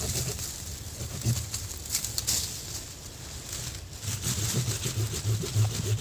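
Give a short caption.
Knife blade scraping and shaving a wooden stick, in two long spells of quick scratchy strokes with a short break between them.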